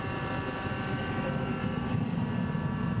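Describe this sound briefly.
Diesel forced-air heater (diesel cannon) running steadily.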